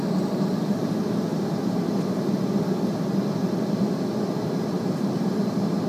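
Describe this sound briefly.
Steady cabin noise of a jet airliner in flight: an even low rumble of engines and rushing air, with a few faint ticks.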